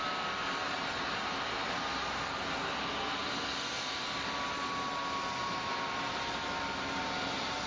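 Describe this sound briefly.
Jet-turbine noise from a Boeing 767-300 airliner at the gate: a loud, steady rush with a thin whine falling slowly in pitch.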